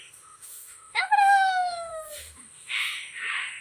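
A puppy gives one long, high whine that starts sharply about a second in and slides steadily down in pitch for over a second. A few short rustling noises follow near the end.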